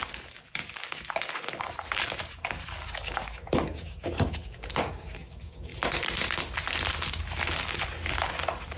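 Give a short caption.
Soft dyed gym chalk blocks crushed and crumbled by hand, giving a dense, irregular crunching and crackling as they break into small pieces and powder.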